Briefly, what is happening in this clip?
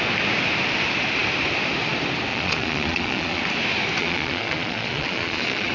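Ocean surf breaking and washing against a rocky shore: a steady rushing hiss of waves and foam.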